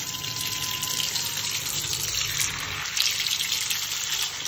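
Kitchen tap running in a steady stream into a steel bowl of potatoes in a steel sink, the water splashing as the potatoes are rinsed.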